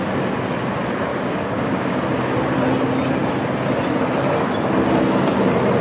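Budapest articulated tram rolling through a curve at a street junction, its steady wheel and motor rumble mixed with passing car and van traffic and slowly getting louder. A faint, brief high squeal comes about three seconds in.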